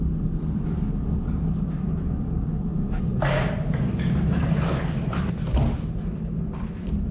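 Steady low hum of coin-laundry machines, with two sharp thuds about three and five and a half seconds in.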